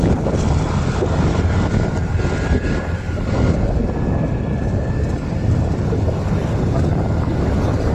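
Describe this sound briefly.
Wind rushing over the microphone with the steady drone of a vehicle's engine and tyres while moving along a road in traffic.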